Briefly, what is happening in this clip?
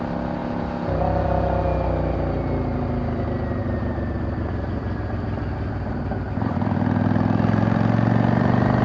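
Yamaha XVS650 V-Star's air-cooled V-twin engine and exhaust under way, the pitch climbing as it accelerates and dropping back at each gear change, several times over.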